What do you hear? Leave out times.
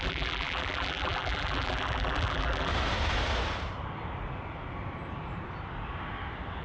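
Jet airliner engines passing close by on landing, a whine falling in pitch as it goes by.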